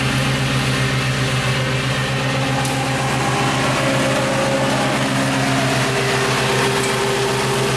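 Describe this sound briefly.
Gravely zero-turn riding mower running steadily while mowing thick grass, its engine note shifting slightly in pitch now and then.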